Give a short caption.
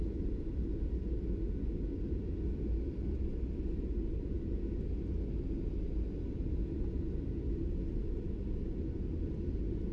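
Cabin noise of a Boeing 737-800 taxiing: a steady low rumble from its CFM56-7B engines at taxi power and the aircraft rolling along the taxiway, with a faint steady whine above it.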